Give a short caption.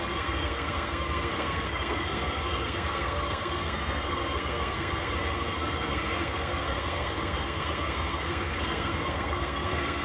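A benchtop drill press runs steadily with a steady hum, spinning a leather edge burnisher while a leather strap's edge is held against it to slick the edge down.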